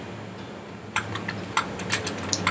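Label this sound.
computer mouse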